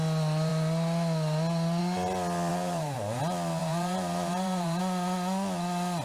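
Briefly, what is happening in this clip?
Chainsaw held at full throttle while cutting into the base of a standing tree.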